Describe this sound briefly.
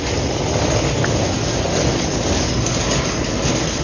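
Suitcase wheels rolling steadily over a paved street, a continuous low rumble.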